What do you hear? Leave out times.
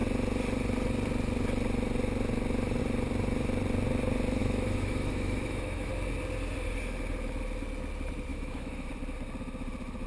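Motorcycle engine running steadily as the bike rides along, heard up close from the bike itself.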